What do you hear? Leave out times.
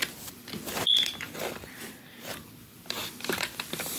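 Plastic parts of a Transformers Cyberverse Optimus Prime toy being handled and pushed into place during transformation: scattered light plastic clicks and rattles.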